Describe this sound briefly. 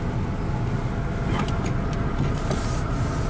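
Steady low rumble of a car's engine and road noise heard from inside the cabin, with a few light clicks.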